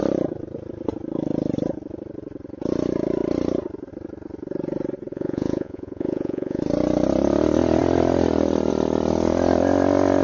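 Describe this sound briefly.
Vehicle engine running under changing throttle.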